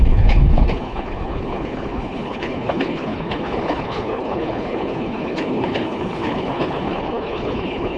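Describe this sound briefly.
Maroon-and-cream passenger coaches of a charter train passing close by, their wheels clicking over the rail joints over a steady rumble.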